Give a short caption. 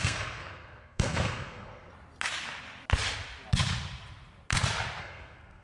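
Rifle and musket gunshots fired at irregular intervals, about fourteen in all, some in quick pairs. Each sharp crack trails off in a rolling echo.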